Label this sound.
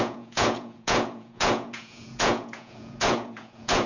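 rifle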